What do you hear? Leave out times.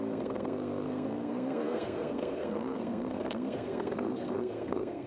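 Husqvarna WR250 two-stroke enduro motorcycle engine running under the rider, revving up and down repeatedly as the bike is ridden along a dirt trail.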